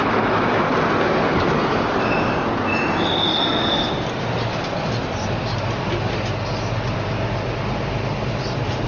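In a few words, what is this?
vehicle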